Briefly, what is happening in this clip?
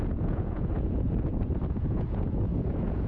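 Wind buffeting the microphone of a camera on a road bike riding at speed: a steady, loud rush of noise, heaviest in the low end.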